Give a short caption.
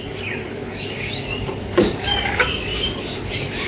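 Laughing kookaburras calling in short bursts of rapid chattering notes.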